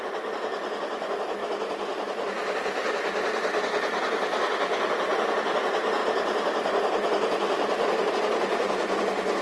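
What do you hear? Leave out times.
Narrow-gauge steam locomotive working a train, its exhaust and running noise growing louder as it approaches.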